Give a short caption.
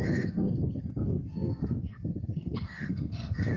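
Poultry calling.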